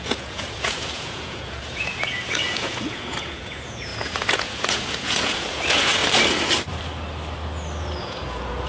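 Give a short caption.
Saplings being cut and trimmed with a fixed-blade knife: a run of sharp cracks and snaps of small branches.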